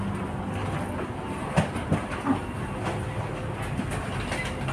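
Passenger train running, heard from inside the carriage: a steady rumble and hum of the train on the rails, with a few sharp clacks about two seconds in.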